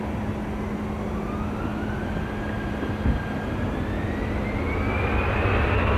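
Airbus A321 jet engines spooling up for takeoff: a whine that rises slowly and steadily in pitch over a low engine hum, growing louder toward the end. A brief knock about three seconds in.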